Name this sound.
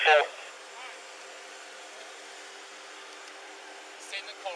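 voice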